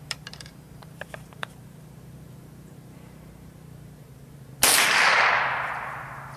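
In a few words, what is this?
rifle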